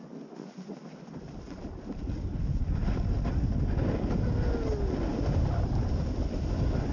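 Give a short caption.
Wind buffeting the microphone during a fast downhill ski run, mixed with skis scraping over packed, groomed snow.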